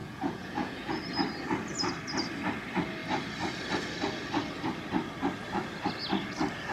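Steam locomotive coming in with its train, chuffing steadily about three times a second over a hiss of steam.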